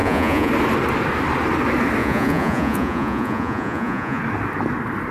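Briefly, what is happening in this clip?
Road vehicles driving past one after another. The first.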